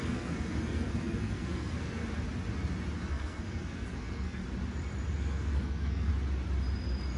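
Steady low rumble of a car driving slowly, road and engine noise heard from inside the cabin.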